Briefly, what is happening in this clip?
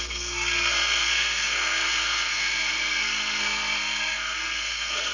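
Bench grinder running with a metal rod held against its wheel.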